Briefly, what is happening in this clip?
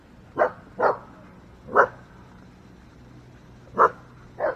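A dog barking: about a dozen short barks at uneven intervals.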